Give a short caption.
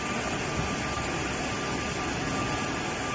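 Stretch-wrap film casting line running: a steady machine drone with a thin whine.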